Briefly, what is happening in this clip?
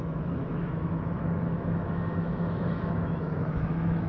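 A motorboat's engine running steadily on the lake, a low even hum that grows slightly louder.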